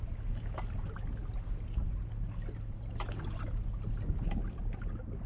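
Boat on the water: water splashing and trickling against it over a steady low rumble, with scattered short splashes.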